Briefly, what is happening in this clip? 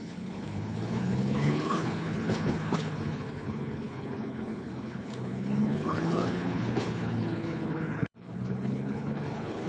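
A B8.5 Audi S4's supercharged 3.0-litre V6, tuned for exhaust pops and crackles, heard from inside the cabin. Its note climbs repeatedly under light acceleration and falls back when the throttle lifts, with sharp crackles on the overrun.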